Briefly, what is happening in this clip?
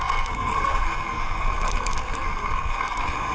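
Mountain bike rolling fast down a loose gravel trail: tyres crunching over stones, frequent small knocks and rattles from the bike over bumps, and wind buffeting the microphone. A steady high whine runs underneath throughout.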